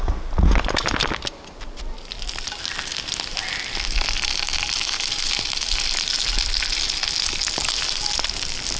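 Food sizzling in a hot pan: a steady high hiss with small crackles that sets in about two seconds in, after a few brief handling noises.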